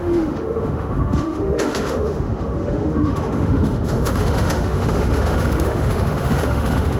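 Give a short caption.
Domestic pigeons cooing over and over, over a low rumble of wind on the microphone.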